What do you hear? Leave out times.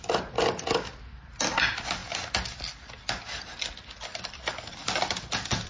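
Scattered clicks, taps and scrapes of a small screwdriver and a plastic pry tool on a laptop's metal touchpad bracket and plastic palm rest.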